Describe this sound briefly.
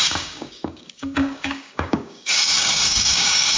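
Compressed-air blow gun hissing in three blasts.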